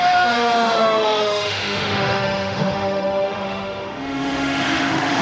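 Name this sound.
race car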